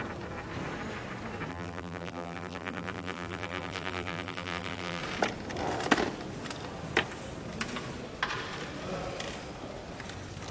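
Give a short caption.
Carrom break shot.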